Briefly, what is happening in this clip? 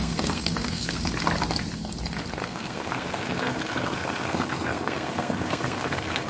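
Sesame-coated glutinous rice balls deep-frying in vegetable oil.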